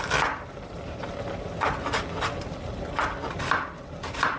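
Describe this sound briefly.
Knife dicing an onion on a wooden cutting board.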